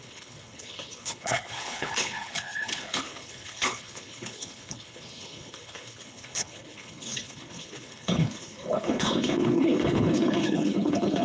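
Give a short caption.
Pork pieces frying in a pan with a steady sizzle, while a utensil stirs them, scraping and clicking against the pan many times.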